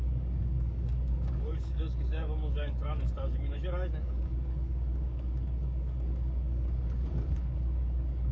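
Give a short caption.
Steady low drone of a vehicle's engine and road noise heard from inside the cab while cruising on a highway, with a constant hum.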